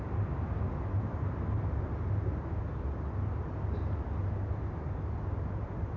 The Poplars Roseworth Avenue The Grove Moor Park North Alwinton Terrace
Across the alley
behind a black garage door
the churn and tump of a tumble drier
Stories written in the brickwork of back walls
lintels and sills from coal holes
lost doors
A woman opens her garage door
takes boxes and bags out of the boot of her BMW
she regards me
I greet her
Rooflines
sway-backed between loft extensions.